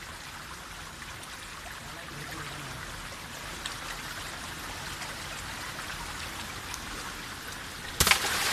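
Shallow rocky stream flowing steadily over stones. Near the end comes a sudden loud burst of noise, the loudest sound here.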